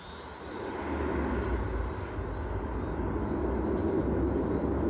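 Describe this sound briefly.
Saab 340 twin turboprop engines heard at a distance as the airliner lands.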